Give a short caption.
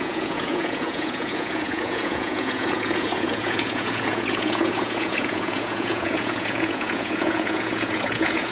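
Water from a small tabletop fountain pouring steadily out of two fish-mouth spouts and splashing into the basin below.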